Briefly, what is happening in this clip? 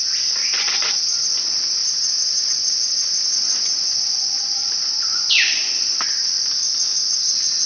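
Steady high-pitched insect chorus from the forest, with bird calls over it.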